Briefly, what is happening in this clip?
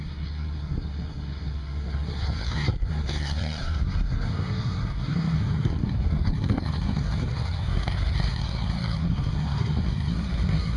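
Baja bug (off-road VW Beetle) engine running and revving as the car drives across a dirt track.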